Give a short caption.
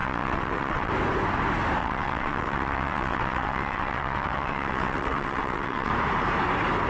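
Steady outdoor city ambience: a constant hum of distant road traffic.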